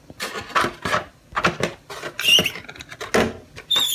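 Plastic handling noise: a run of clicks, knocks and rustles, with two short high squeaks, one near the middle and one near the end.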